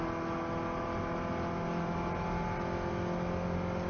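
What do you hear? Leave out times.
Toyota Vios race car's four-cylinder engine heard from inside the cabin, pulling hard with its pitch climbing steadily.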